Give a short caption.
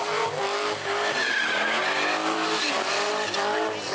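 Holden Commodore sedan doing a burnout: the engine is held at high revs with its pitch wavering and dipping now and then, over the continuous screech of the rear tyres spinning on the pad.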